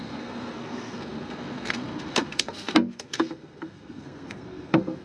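Steady hum of a small boat's motor running under wind and water noise, then a quick cluster of sharp knocks and clicks about halfway through, with a couple more near the end.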